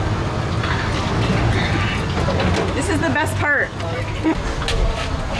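Steady low rumble of a motor vehicle running nearby, with a brief voice about three seconds in and a few sharp clicks.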